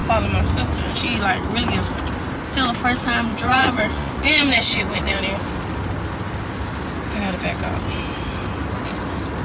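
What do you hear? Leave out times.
Steady low road and engine rumble inside a moving car's cabin.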